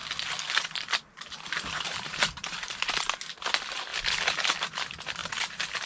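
Aluminium foil crinkling and crackling as hands fold and crimp it shut into a packet, an irregular run of small crackles.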